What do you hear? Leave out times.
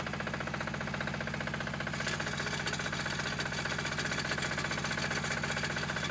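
Garden tractor engine running while it pulls a car chassis on a tow strap.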